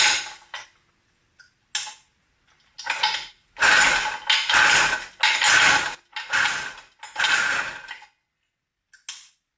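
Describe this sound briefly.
Samurai 40cc two-stroke pocket-bike engine buzzing as the throttle is blipped in short bursts.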